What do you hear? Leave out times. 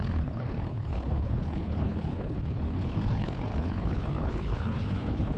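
ATV engine running hard under the rider, its revs rising and falling as it is throttled and shifted along a dirt trail, with wind rushing over the camera microphone.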